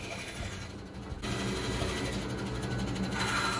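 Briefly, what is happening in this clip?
Bandsaw running and cutting through plywood.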